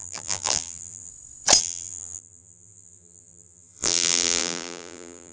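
Two sharp clicks about a second apart, then a single shot from an AR-style rifle chambered in 22 Nosler, about three and a half seconds in, its report dying away over about a second.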